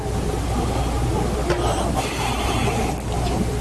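A steady rushing hiss over a low hum, starting and cutting off abruptly.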